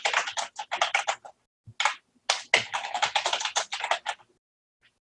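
Typing on a computer keyboard: two quick runs of key clicks with a short pause between, stopping about four seconds in.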